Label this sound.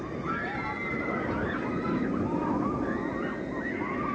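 roller coaster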